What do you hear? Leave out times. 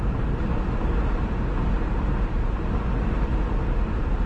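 Steady road noise of a car cruising at freeway speed: an even low rumble of tyres and wind with no change in pitch or level.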